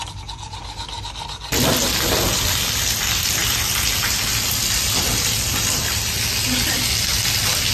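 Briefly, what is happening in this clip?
Heavy rain falling.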